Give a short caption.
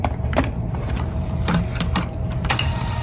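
Scattered sharp clicks and clacks from the front-panel buttons and cassette tape mechanism of a 1988 Toyota AM/FM cassette car stereo being worked.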